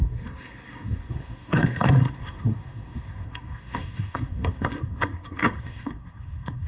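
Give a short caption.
Blue 32 A commando plug being pushed into a wall-mounted commando socket: hard plastic knocks and clunks from the plug and the socket's hinged lid.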